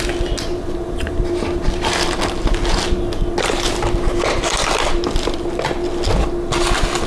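Hands rummaging through a cardboard box, with irregular crinkling of plastic wrap and rustling of tissue paper and scattered light knocks as packages are moved. A faint steady hum runs underneath.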